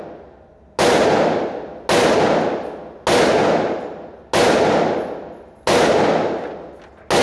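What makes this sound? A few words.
pistol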